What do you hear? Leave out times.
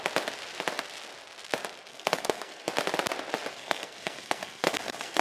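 Professional fireworks display: a dense, continuous string of rapid pops, bangs and crackling from aerial shells and ground-level crackle effects, swelling and easing in waves.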